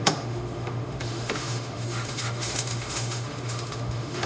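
A spatula and second utensil clicking and scraping against a stainless steel frying pan as a quesadilla is flipped, with one sharp clack under half a second in and lighter scattered clicks after. A steady low hum runs underneath.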